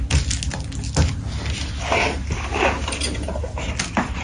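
Cardboard board-game box and components being handled on a wooden table: a few light knocks, the sharpest at the start, about a second in and near the end, with soft rustling and scraping between.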